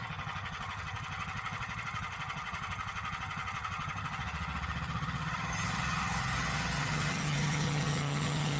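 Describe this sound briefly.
A go-kart's 440cc single-cylinder engine idling.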